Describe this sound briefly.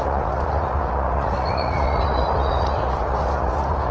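Small birds chirping at scattered moments over a steady rushing background noise.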